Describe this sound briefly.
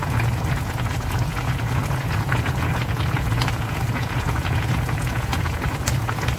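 A pot of jeon-jjigae (stew of leftover jeon with sliced chillies) bubbling at a steady boil: a constant low rumble under many small pops of bursting bubbles.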